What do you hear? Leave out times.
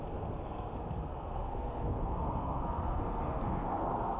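Steady rumble of wind and road noise from riding an electric scooter along a city road.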